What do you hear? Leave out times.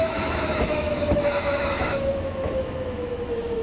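Sotetsu 8000 series electric train braking into a station: a steady whine from its inverter-driven traction motors over the rumble of the wheels.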